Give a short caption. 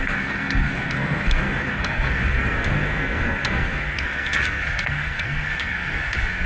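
Shallow sea water sloshing and lapping around someone wading, with scattered small clicks and knocks.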